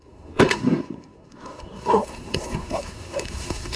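A single shotgun blast about half a second in, then scattered thumps and rustling with a few short calls.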